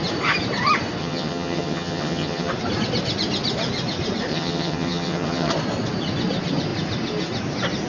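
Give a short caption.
Rose-ringed parakeet preening in its cage, with feathers rustling and a few short chirps that glide in pitch.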